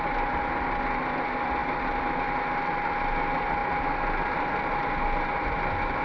Schiemond, Rotterdam, Netherlands - Underwater recording
Underwater recording using 2 hydrophones. Vessels of different sizes